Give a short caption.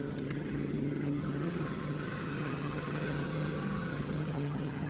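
Polaris Switchback Assault 850 snowmobile's two-stroke engine running loudly under way, heard from the rider's seat.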